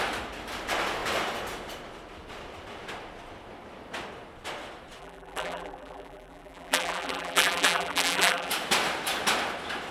Sewells Road Bridge, Sewells Rd, Scarborough, ON, Canada - Rouge River at Sewells Road Bridge
Recording of the river as cars pass occasionally over the nearby metal bridge.